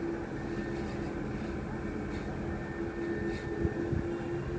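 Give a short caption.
Steady drone of heavy construction machinery engines running.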